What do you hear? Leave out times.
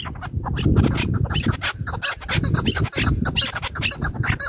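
Chukar partridge calling in a run of short, rapid clucks. Wind buffets the microphone in gusts.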